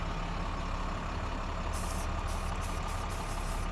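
Flatbed tow truck's engine idling steadily while its air system is aired up; about halfway through, a quick run of short compressed-air hisses from the newly fitted air blow gun being triggered in bursts.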